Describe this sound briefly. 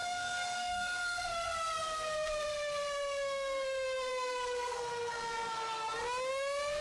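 Pole-mounted rotating outdoor warning siren sounding during a test, very loud.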